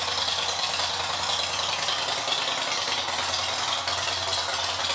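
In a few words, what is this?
motorcycle engine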